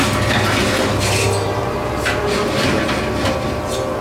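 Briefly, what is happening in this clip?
Metal clinks and scrapes of a steel truck spindle being set on a wire oven rack, and of the rack being shifted inside an electric oven. Scattered light knocks run over a steady low hum.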